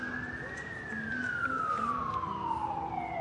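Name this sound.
siren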